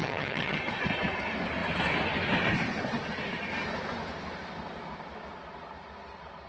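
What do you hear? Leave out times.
Express passenger train hauled by a WAP-7 electric locomotive passing at speed.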